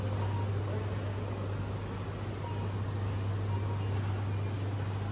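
Supermarket room tone: a steady low hum with an even background hiss, the kind given off by the store's air handling and refrigerated cases.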